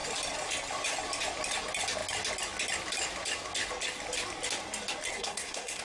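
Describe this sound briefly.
Protest crowd banging pots and pans (a cacerolada).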